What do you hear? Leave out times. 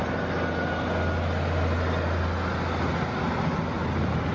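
Northern Class 156 Super Sprinter diesel multiple unit pulling out of the station past the platform: a loud, steady low engine drone over the running noise of the train.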